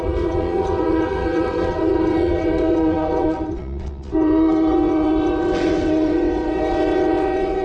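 Locomotive air horn sounding a long, steady multi-note chord, breaking off briefly about four seconds in and then sounding again, over the low rumble of the train.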